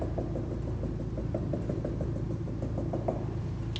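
Dry-erase marker tapping out short dashes on a whiteboard, a quick run of light ticks at about five a second.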